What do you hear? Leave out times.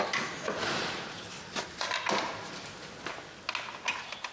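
Hard plastic clicks and knocks as the air intake duct and air filter housing of a Daewoo Matiz are handled and clipped back in place.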